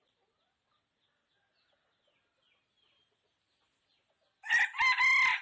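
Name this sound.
rooster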